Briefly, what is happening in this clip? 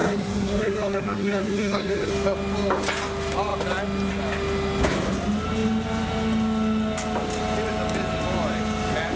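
Gasoline-powered GMC C7500 rear-loader garbage truck running its Pak-Mor hydraulic packer through a compaction cycle: a steady engine and hydraulic drone that shifts pitch several times as the blade sweeps and packs.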